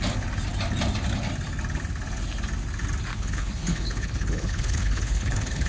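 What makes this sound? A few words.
tractor engine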